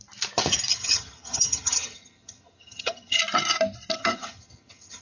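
Light clinking and tapping of small hard objects: a few short knocks, some with a brief ringing, in two clusters separated by a quiet gap.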